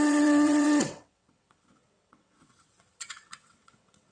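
Vacuum pump of a Weller WR3M rework station's desoldering iron running with a steady hum, then switched off about a second in, its pitch falling as it winds down. After that, near silence with a few faint clicks a couple of seconds later.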